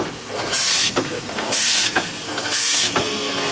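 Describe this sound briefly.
Japanese-style rotary dumpling machine running.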